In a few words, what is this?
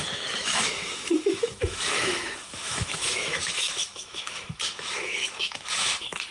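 footsteps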